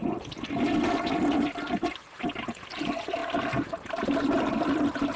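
A toilet flushing: a loud rush of gurgling water that surges twice and fades out near the end.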